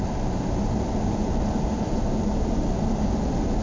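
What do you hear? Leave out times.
Car driving along a road, heard from inside the cabin: a steady low rumble of engine and tyres that holds constant throughout.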